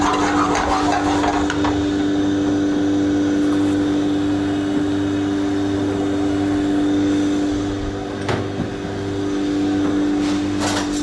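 Steady electric motor hum of kitchen ventilation equipment. In the first two seconds a spoon and a non-stick pan clatter on the gas range as potato cream goes into the pan, and there are a couple of short clicks later on.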